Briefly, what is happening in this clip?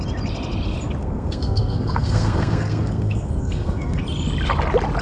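A kayak being paddled: the paddle dipping and water moving along the hull over a steady low rumble.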